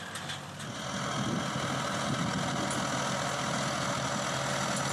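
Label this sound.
tractor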